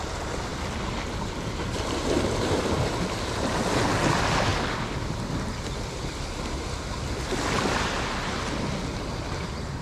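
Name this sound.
sea waves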